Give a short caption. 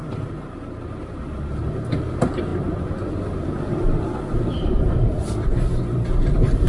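Force Gurkha's 2.6-litre diesel engine pulling at low speed as the 4x4 crawls up a rough off-road slope, heard from inside the cabin.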